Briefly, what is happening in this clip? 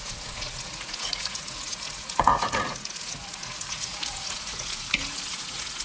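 Raw fish pieces sizzling in hot oil in a wok, the sizzle growing louder as they are stirred with a wooden spatula. A few knocks and scrapes sound against the pan.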